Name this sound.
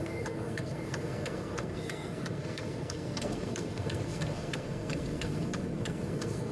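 turn signal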